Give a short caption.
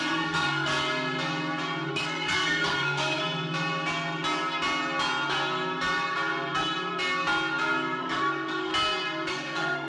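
Church bells swinging in a full electric 'doppio' peal, heard close up inside the belfry: loud, overlapping clapper strikes in quick succession over a steady ringing hum, continuing without a break.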